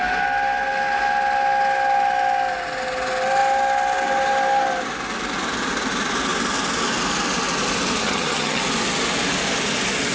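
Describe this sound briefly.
Peppercorn A1 Pacific steam locomotive 60163 Tornado approaching with a passenger train, its running noise and exhaust growing steadily louder.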